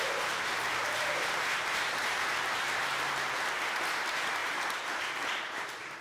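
Audience applauding loudly, dying away over the last second or so.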